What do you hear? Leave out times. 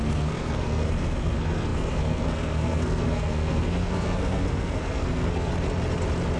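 Engine of an all-terrain vehicle running steadily under way, a loud, even low drone that hardly changes.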